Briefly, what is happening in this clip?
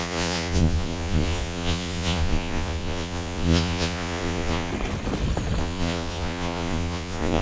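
Mountain bike riding a rough dirt singletrack, heard from an action camera on the bike or rider: a constant clatter of tyres, chain and frame over roots and stones, with irregular sharp knocks.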